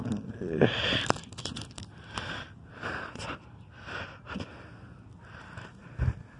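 Heavy breathing close to the microphone, about one breath a second, from someone with breathing issues. A few clicks and rustles come between about a half and one and a half seconds in.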